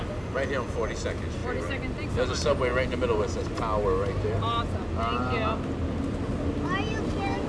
Broadway, New York, NY, USA - Discounts to Madame Tussauds
Street announcer selling discount tickets to Madame Tussauds Wax museum.
"Nothing else matters in this city. Stop walking aimlessly."
"Better than living in New Jersey, I can tell you that much."
28 August 2019, 01:00